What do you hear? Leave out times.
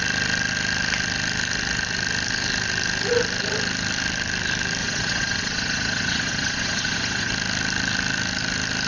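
Miniature brass steam engine with a spring-loaded oscillating cylinder running steadily at speed: an even, fast whirr over a constant hiss.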